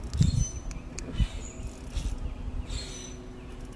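Birds chirping in short, high calls, with a few low knocks in the first second and a half and a faint steady hum underneath.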